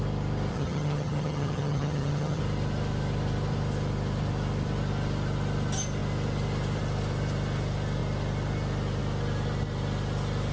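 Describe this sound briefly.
Garden tractor engine running steadily while towing and dumping a loaded cart.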